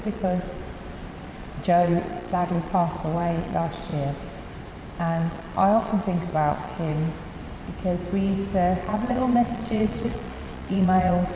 rainy day at Drill Hall, Portland, Dorset - remembering Joe Stevens
I had a lovely conversation with Hannah Sofaer who remembers Joe from his creative conversations radio broadcasts; we spoke about Joe and about my interest in retracing his steps. She thought I should make a recording explaining some of this and so I did try. I probably should have had the mic a bit closer to me, but the hall is so amazing and I wanted to capture more of the resonance of the space, the traffic outside. I hope you can still hear me trying to explain myself.